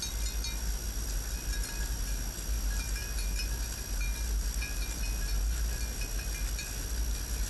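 Small bells tinkling now and then as a herd of goats walks past, with wind rumbling on the microphone.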